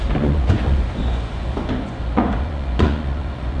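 A few knocks and scuffs of a wooden chair shifting on the stage floor, over a steady low hum.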